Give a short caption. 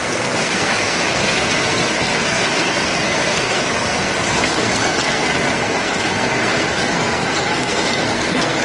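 Shallow rocky stream rushing and riffling over stones, a steady wash of running water.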